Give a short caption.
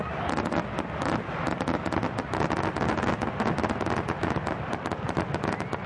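Aerial fireworks going off in a rapid, unbroken barrage.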